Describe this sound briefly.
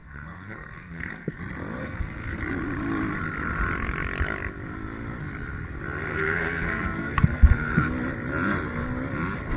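Motocross bike engine heard from on board, revving up and falling back over and over as the rider accelerates and backs off around the track. A few sharp knocks come from the bike over rough ground.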